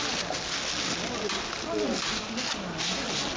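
Plastic bag of hot soup being twisted shut and knotted by hand, rustling with a few sharp crackles, the loudest near the end, over low background voices.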